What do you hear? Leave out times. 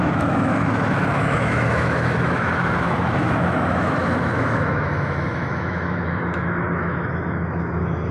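Road traffic passing on a two-lane road: cars and motorbikes approach and go by one after another, their engine and tyre noise swelling and fading.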